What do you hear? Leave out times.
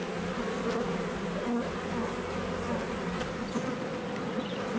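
Honeybees buzzing in a dense, steady hum over the top bars of an open hive.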